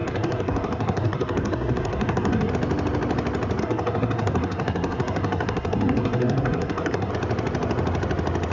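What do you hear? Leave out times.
A small engine running steadily with a fast, even rattle.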